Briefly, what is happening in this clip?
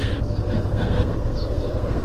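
Motorcycle engine running steadily at low speed, heard through a helmet-mounted camera.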